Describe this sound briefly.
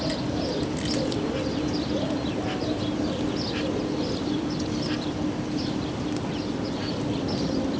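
Small songbirds giving many short, high chirps and calls, over a steady low hum and a background rumble.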